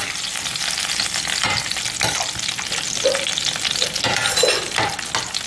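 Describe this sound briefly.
Tomatoes, tomatillos, onion and a green chile sizzling in oil in a stainless steel skillet as they are browned, a steady hiss. A metal spoon turns the pieces, clinking and scraping against the pan repeatedly.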